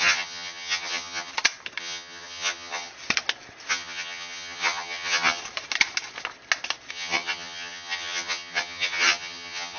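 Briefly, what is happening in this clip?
Thin gold foil paper crinkling and rustling under the fingers as it is folded and creased into an origami star, with many crisp crackles in quick, irregular succession.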